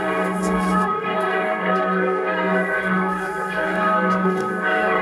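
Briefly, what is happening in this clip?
Salzburg Cathedral's bells ringing in full peal: many large swinging bells clanging together in a dense, overlapping, continuous ring.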